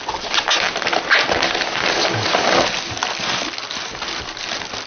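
Plastic bubble wrap and packing material crinkling and rustling as it is handled, in short irregular crackles, the loudest a little over a second in.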